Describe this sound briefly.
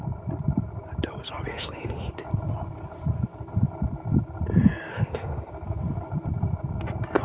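Low whispered voices with wind buffeting the microphone.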